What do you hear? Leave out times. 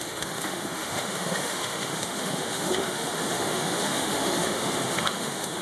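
Hail mixed with rain falling steadily.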